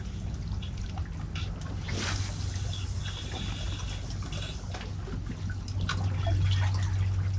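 Shallow sea water lapping and dripping among shoreline rocks, with many small irregular trickles and drips, over a steady low hum. A brief hiss comes about one and a half seconds in.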